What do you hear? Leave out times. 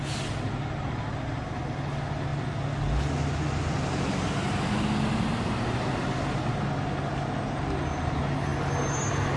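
A fire engine's diesel engine runs with a steady low hum that grows louder as the truck rolls out of the bay.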